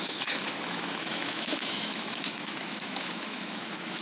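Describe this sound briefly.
Hands handling cardboard and small parts: scattered soft taps, scratches and rustles over a faint low steady hum.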